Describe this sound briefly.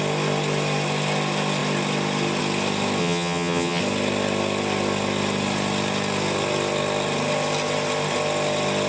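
Electric potter's wheel motor running steadily as the wheel head spins.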